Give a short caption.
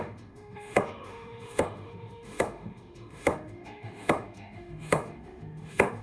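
Kitchen knife slicing a cucumber into thick rounds on a wooden cutting board.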